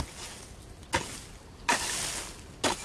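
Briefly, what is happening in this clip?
A hand hoe chopping into dry, dusty soil.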